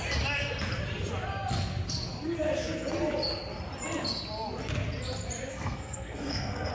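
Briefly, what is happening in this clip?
Basketball being dribbled and bounced on a hardwood gym floor during play, with players' indistinct voices, all echoing in the large hall.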